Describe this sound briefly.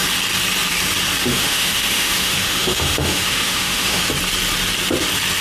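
Chicken pieces in masala sizzling in a kadai as they are stirred with a spatula to coat them in the fried masala: a steady frying hiss, with a few knocks of the spatula against the pan.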